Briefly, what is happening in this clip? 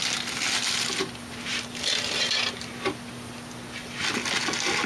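Hands handling packaging and small parts.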